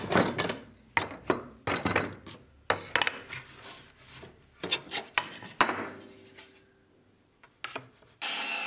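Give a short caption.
Wooden boards and hand tools knocking and scraping on a workbench in irregular strokes.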